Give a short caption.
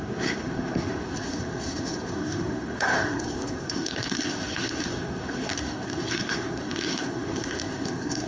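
Gloved hands crushing and crumbling blocks of dyed gym chalk into soft powder on a tray: soft crunching and sifting with scattered sharp cracks as pieces break.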